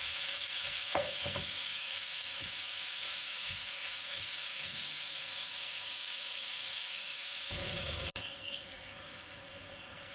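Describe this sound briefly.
Minced meat sizzling in a frying pan as it is stirred and broken up with a wooden spatula.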